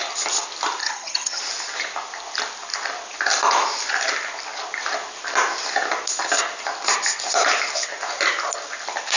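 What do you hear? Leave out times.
A dog gnawing and chewing a bone: irregular crunching and clicking of teeth on bone, with a few louder cracks.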